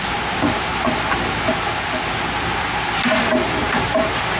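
Light wooden knocks and clicks as window-frame parts and thin wooden strips are handled and laid against one another: about a dozen irregular taps, the loudest about three seconds in, some with a short woody ring. A steady hiss runs underneath.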